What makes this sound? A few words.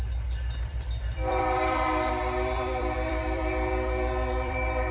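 train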